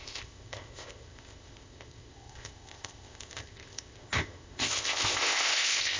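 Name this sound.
card pack wrapper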